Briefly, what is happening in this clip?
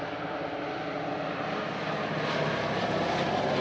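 Boeing B-17 Flying Fortress's four Wright Cyclone radial engines droning as it flies past.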